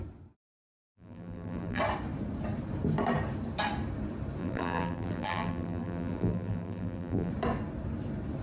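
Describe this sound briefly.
Green peppers and potato chips frying in pans with a steady sizzle. After a short break, plates are set down on a table one after another: a string of sharp clinks and knocks.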